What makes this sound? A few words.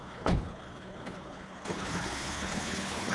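car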